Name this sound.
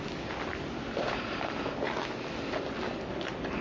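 ambience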